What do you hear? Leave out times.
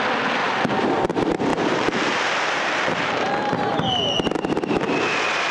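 Fireworks display going off in quick succession: a dense run of shell bursts and crackle.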